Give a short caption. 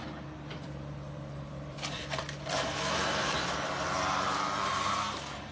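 BTD firewood processor at work on a log: a steady engine and hydraulic drone throughout, with louder stretches of cutting and splitting and scattered knocks of wood.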